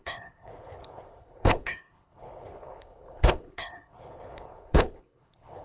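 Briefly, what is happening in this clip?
1911 pistol, a 5-inch Government slide fitted to a Commander frame, fired slowly.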